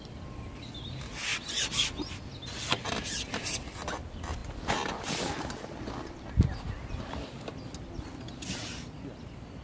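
Handling noise from a fishing pole being worked while a hooked fish is played: irregular rubbing and rustling, with one sharp thump about six and a half seconds in.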